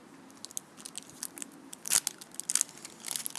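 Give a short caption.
Paper label being torn and peeled off a plastic surprise egg.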